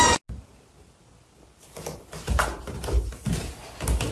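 After a sudden cut and about a second of near silence, a few soft, irregular thumps and knocks of footsteps on wooden stairs begin about two seconds in.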